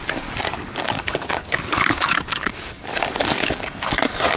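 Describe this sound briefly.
A mongrel dog chewing and crunching dry kibble from a bowl, with irregular crunches and clicks.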